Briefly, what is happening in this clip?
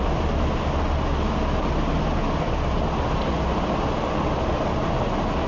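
Steady, even low rumbling noise with no clear rhythm or pitch.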